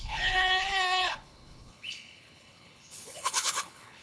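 A goat bleating: one long, wavering call of a little over a second. Near the end comes a shorter, higher and rougher sound.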